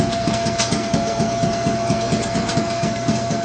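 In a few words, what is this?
bouncing balls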